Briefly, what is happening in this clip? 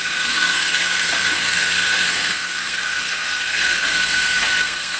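Large vertical band saw running with a steady high whine while wooden slabs are fed through the blade.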